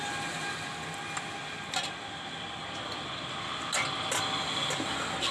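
Steady street and traffic noise with a low hum, broken by a few sharp clicks: one about two seconds in and two close together about four seconds in.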